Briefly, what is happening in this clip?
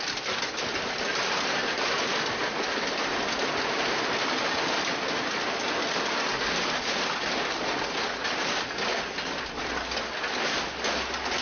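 Masses of empty aluminium drink cans rattling and clinking against each other in a dense, crackling clatter.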